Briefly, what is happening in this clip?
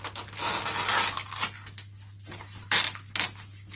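Covering being peeled and torn off a balsa model-aircraft wing frame by hand: crackling, rustling and sharp clicks.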